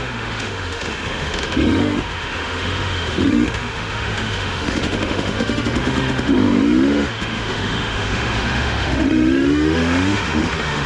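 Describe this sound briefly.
Dirt bike engine revving up and down in repeated bursts.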